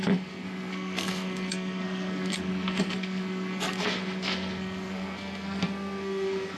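Short metallic clicks and knocks, a handful spread through, as parts of an SD20 sail drive are handled and lined up for reassembly, over a steady low hum.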